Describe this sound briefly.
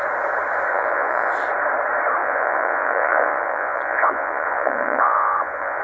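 Tecsun PL-990x shortwave receiver in upper sideband being tuned slowly up the 26 MHz band: a steady hiss of band noise through its speaker, with a few brief whistles and sliding tones as the tuning passes over signals.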